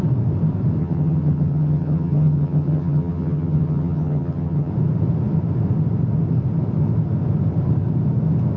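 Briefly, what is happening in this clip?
Steady cabin noise of a Boeing 777-300ER in flight: the low drone of its GE90 engines and the rush of air past the fuselage, even and unbroken.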